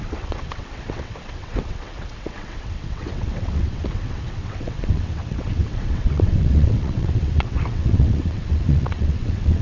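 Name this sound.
footsteps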